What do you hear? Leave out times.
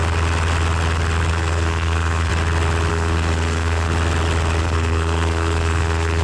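RLU-1 Breezy homebuilt airplane in cruise flight: its engine and propeller drone steadily at constant power, mixed with wind rushing over the camera out in the open airstream.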